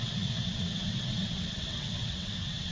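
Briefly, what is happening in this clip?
Outdoor ambience: a steady, high-pitched drone of insects over a low, steady hum.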